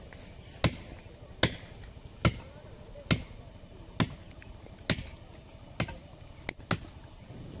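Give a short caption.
A hand-held blade chopping into a standing tree trunk near its base, felling the tree.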